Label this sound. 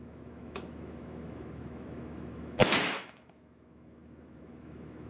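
rifle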